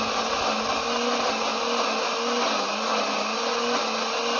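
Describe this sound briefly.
Electric mixer grinder running steadily, blending a liquid egg mixture in its jar.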